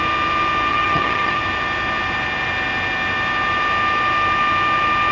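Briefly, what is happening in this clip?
Ikeda RM1300 radial arm drill press running under power, its 5 HP spindle motor and gear head giving a steady whine of several held tones over a hiss.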